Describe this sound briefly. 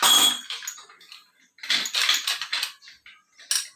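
Metal clanking and rattling of a steel rocker-arm shaft assembly being seated on a Mitsubishi L300 diesel cylinder head and a long socket wrench being fitted to its bolts.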